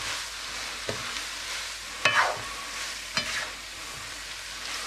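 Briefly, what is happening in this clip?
Noodles, peppers and onion sizzling steadily as they are stir-fried in a wok.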